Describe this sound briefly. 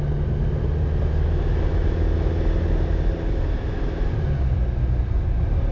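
A car driving on a dirt road: steady engine and tyre rumble.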